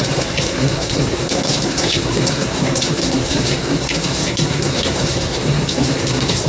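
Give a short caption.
Steady rainfall: an even hiss with many sharp ticks of individual drops striking.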